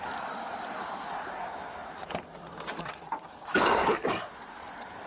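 Road traffic and wind noise on a body-worn camera's microphone, with a brief loud sound about three and a half seconds in.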